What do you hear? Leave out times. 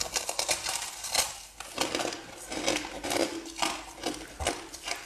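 Ice chunks bitten and chewed close to the microphone: a rapid series of crisp cracks and crunches.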